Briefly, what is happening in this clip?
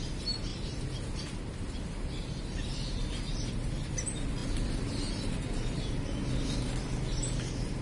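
Small aviary finches (munias) giving scattered short, faint, high chirps over a steady low background rumble.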